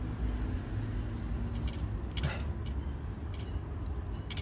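Steady low rumble of outdoor background noise, with several brief rustles and clicks close to the microphone; the loudest is a short rustle about halfway through.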